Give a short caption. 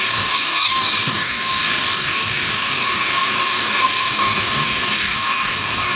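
Small electric motor of an HO-scale model train locomotive running steadily, a steady whine over a hiss.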